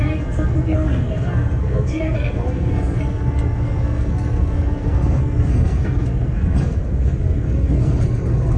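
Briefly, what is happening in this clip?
Rubber-tyred automated guideway train running with a steady low rumble.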